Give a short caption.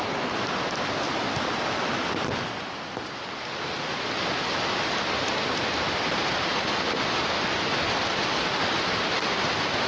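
Steady hiss of falling rain, with a few sharp metallic clicks from tools working on the bicycle.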